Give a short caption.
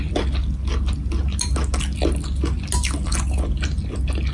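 Close-miked chewing and biting of noodle soup with okra and mushrooms, with scattered crisp crunches and sharp clicks, a few louder than the rest. A steady low hum runs underneath.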